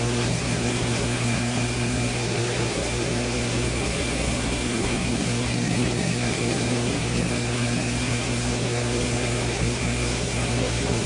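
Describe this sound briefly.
Steady electrical hum with a buzz of evenly spaced overtones, unchanging throughout.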